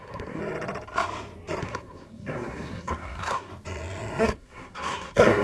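A large animal roaring and growling in a series of short, rough calls, the loudest near the end.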